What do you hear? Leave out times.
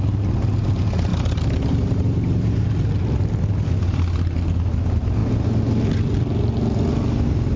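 A procession of motorcycles, sport bikes and cruisers, riding slowly past one after another with engines running steadily. Individual bikes swell louder as they pass close by, several times over.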